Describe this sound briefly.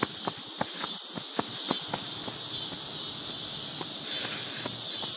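A steady, high-pitched chorus of insects pulsing in a regular rhythm.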